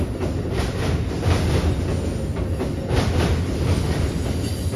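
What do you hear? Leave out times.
Amtrak passenger train crossing a railroad swing bridge, its wheels clattering over the rail joints in a dense run of clicks over a steady low rumble.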